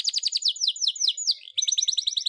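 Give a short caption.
Domestic canary singing loudly in long, excited phrases of rapid, tightly packed rolling trills, with short pauses between phrases.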